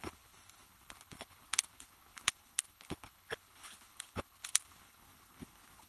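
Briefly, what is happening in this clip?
Newly lit campfire of split kindling and wood shavings crackling, with sharp, irregular snaps and pops as the kindling catches.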